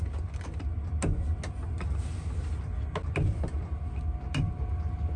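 Five or so sharp knocks and clicks of kitchen things being handled while pizza dough is rolled out on a board, over a steady low hum.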